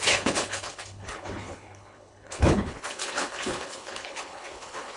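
A plastic bag of grated cheese crinkling as it is handled, in short crackly bursts. A single sharp knock about two and a half seconds in is the loudest sound.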